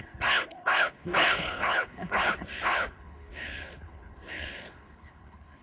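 Hooded crow cawing: a quick run of about eight loud, harsh caws, roughly two a second, then two fainter caws.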